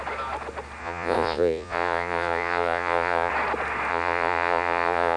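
Two-way radio transmission: a steady narrow-band hiss with a voice coming faintly through it, which cuts off suddenly near the end as the transmission drops.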